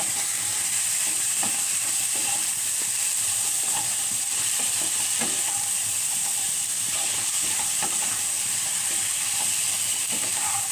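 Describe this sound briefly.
Meat, sliced onions and spices sizzling in hot oil in a frying pan while a spatula stirs and turns them.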